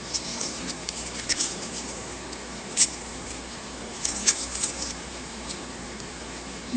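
Fingers handling and turning over a cardboard coin holder: faint scratches, rustles and ticks of the card against the fingertips, in a few scattered clusters.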